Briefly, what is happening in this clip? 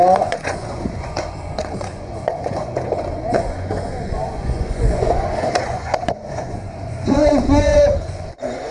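Skateboard wheels rolling on concrete, broken by many sharp clacks of the board popping and landing as tricks are done on ledges and banks.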